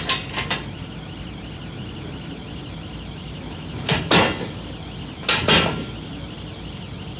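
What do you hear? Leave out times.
Steel loading ramps of a lowboy trailer clanking as they are lowered into place.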